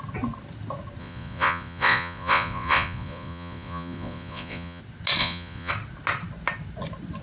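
A wooden spoon and utensils knocking against a granite-coated pan while chopped onion is stirred in oil. Two runs of four sharp taps, the first a little over a second in, the second about four and a half seconds in.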